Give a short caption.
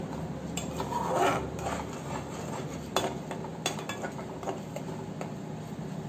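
A metal spatula stirring a thick cashew paste gravy in a metal kadai, scraping the bottom and clinking against the pan in irregular strokes to keep the paste from sticking.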